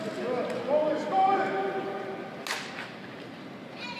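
People talking in the background, with one sharp smack about two and a half seconds in.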